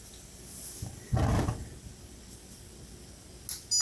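Gas log burner lighting off its pilot: one short, low whoosh of igniting gas about a second in. Two short high beeps near the end.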